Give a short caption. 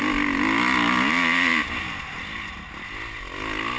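Dirt bike engine, heard close from its handlebar-mounted camera, revving up and falling off again and again as the bike accelerates and slows around a motocross track.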